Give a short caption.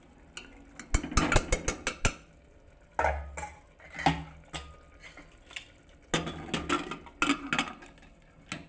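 A spoon stirring and scraping potatoes and black-eyed peas (cholai) in a pressure cooker pot while the masala sizzles in oil.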